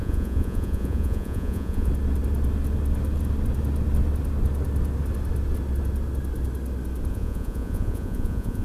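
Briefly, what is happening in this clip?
Honda Hornet 900 motorcycle's inline-four engine running at a steady cruise, with a heavy low wind rumble on the bike-mounted camera's microphone.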